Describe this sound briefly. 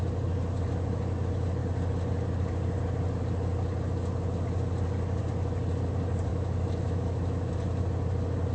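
Consul Maxi Economia 13 kg (CWE13) top-loading washing machine running with a steady, even hum and no agitation strokes, as in its drain-and-spin stage before the first rinse.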